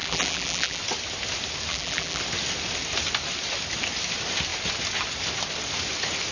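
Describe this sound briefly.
Heavy rain mixed with hail: a dense, steady hiss of rain with many small sharp ticks of hailstones striking a concrete driveway and a parked Jeep.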